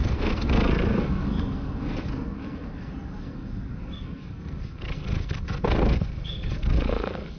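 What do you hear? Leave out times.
A calico cat purring up close while being stroked.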